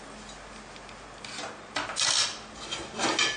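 Metal kitchen utensils clinking and clattering against a steel bowl or dish: a few sharp clinks about halfway through, the loudest, and another cluster near the end, over a faint steady hum.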